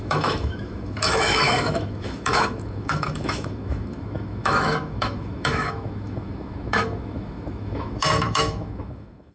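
Metal spoon stirring a pot of miso soup, scraping and clinking against the pot at irregular intervals. There is a longer scrape about a second in and two sharp clinks close together near the end.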